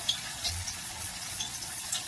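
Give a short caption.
Taro (arbi) strips deep-frying in hot oil in a kadhai: a faint, steady sizzle with scattered small pops.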